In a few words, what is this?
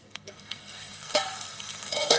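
frying food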